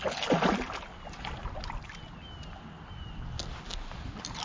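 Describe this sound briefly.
Wind buffeting the microphone and water lapping at the hull of a bass boat while a bass is played on a rod.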